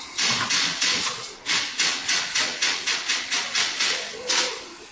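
Air-cylinder press of a filter-bag snap band making machine cycling rapidly, about three sharp strokes a second, each a short burst of noise that fades quickly. The run stops shortly before the end.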